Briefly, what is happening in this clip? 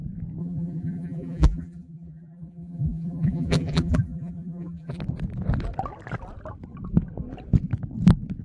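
Underwater sound picked up by a submerged camera.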